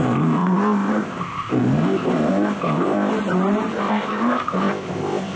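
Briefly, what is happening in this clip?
Mk2 Ford Escort RS2000's 2.2-litre Harris-built Pinto four-cylinder engine revving hard again and again, with tyres skidding as the car slides.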